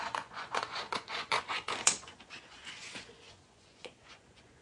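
Scissors snipping through a silkscreen transfer sheet, a quick run of short cuts along its cut line, with the sharpest snip about two seconds in; after about three seconds the cuts come fewer and fainter.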